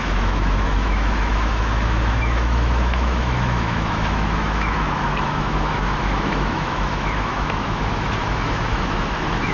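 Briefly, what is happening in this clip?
Low rumble of motor-vehicle traffic with engines running, swelling and easing as vehicles pass.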